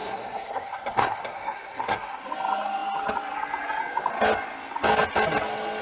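Background noise carried over a video call: a steady hum with a few scattered knocks and clicks.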